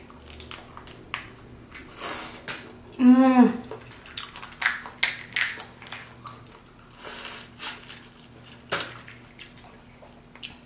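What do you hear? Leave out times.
Close-up of boiled crawfish being peeled by hand: shells cracking and snapping in many short, sharp clicks, with wet squishing, sucking and chewing.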